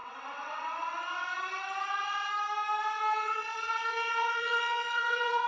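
A siren winding up, its wail rising steadily in pitch for about four seconds and then holding one loud, steady tone.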